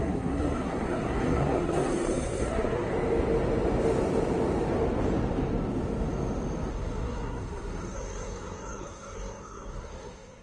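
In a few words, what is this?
subway train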